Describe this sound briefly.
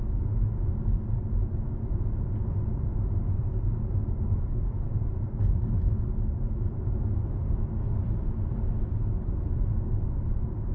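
Road and engine noise of a car being driven.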